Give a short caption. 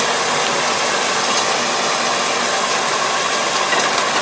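Tractor engine running under load as it pulls a rotary harrow through a flooded rice paddy, puddling the field.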